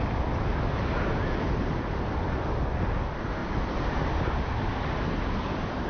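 Wind buffeting the microphone with a steady low rumble, over the wash of surf breaking on the beach.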